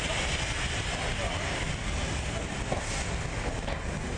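Royal Mail Travelling Post Office carriages rolling past at close range: a loud, steady rumble of wheels on the rails.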